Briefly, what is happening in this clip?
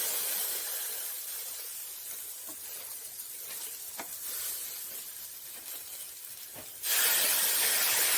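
Ground masala paste thinned with hot water poured into hot oil and fried onions in a pan, sizzling and hissing as it hits. The sizzle fades gradually.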